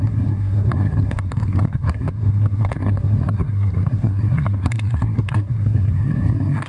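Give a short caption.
Heavy wind rumble on a camera microphone riding a mountain bike at speed, with constant small rattles and knocks from the bumpy dirt trail.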